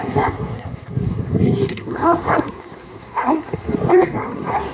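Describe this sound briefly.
Kangal shepherd dogs barking, several barks at a time in short bouts.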